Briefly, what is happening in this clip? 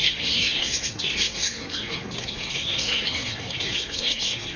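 Budgerigars chirping and chattering without a break, many quick high chirps overlapping.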